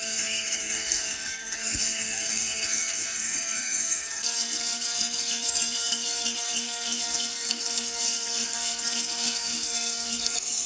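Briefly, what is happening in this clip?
Dremel-type rotary tool running at high speed, a small abrasive bit grinding on sheet metal, with a steady motor whine.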